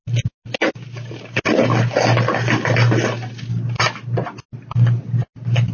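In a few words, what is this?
paper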